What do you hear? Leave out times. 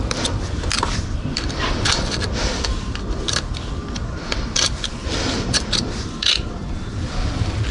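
Irregular scraping, rubbing and sharp clicks of hand work on an Audi A8 air suspension strut being taken apart.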